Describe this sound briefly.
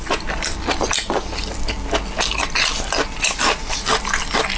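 Close-miked biting and chewing of red-braised pork large intestine, a steady, irregular run of quick clicks from the mouth and the food.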